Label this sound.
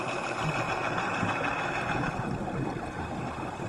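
engine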